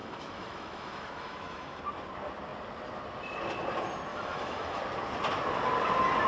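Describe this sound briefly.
Yellow Amsterdam articulated tram running on street track around a curve.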